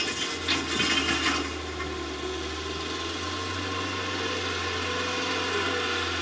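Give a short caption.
Tractor engine running steadily under load while working a field, a low even drone.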